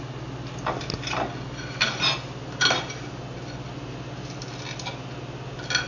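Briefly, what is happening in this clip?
Table knife scraping and clinking against a ceramic plate while slicing breaded chicken tenderloins, in scattered strokes.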